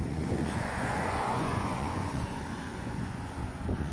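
Wind rumbling on a phone microphone outdoors, with a broad rushing noise that swells and fades over the middle few seconds.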